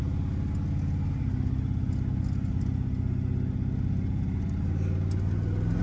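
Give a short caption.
Twin-turbocharged 383 stroker V8 of a 1955 Chevrolet 3100 pickup running under light load at low speed.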